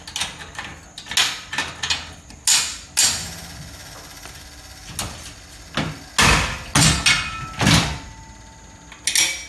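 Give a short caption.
Irregular metal clinks and clanks as bolts and nuts are taken out of a steel garage door track bracket and the curved steel track rail knocks against it, some with a short metallic ring.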